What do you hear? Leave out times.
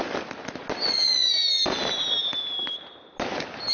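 Fireworks firing in quick succession.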